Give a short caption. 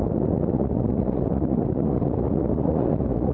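Wind rushing over the microphone of a skier's action camera during a downhill run, mixed with skis running over packed snow.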